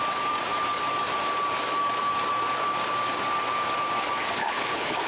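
Automated packaging line running: a continuous mechanical hiss from the conveyors and machinery, with a constant high-pitched whine and a faint regular ticking of about three a second.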